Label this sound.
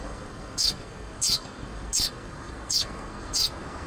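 sparrow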